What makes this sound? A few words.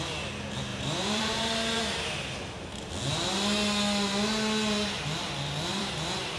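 engine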